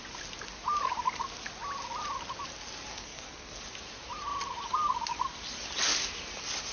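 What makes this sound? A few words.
bird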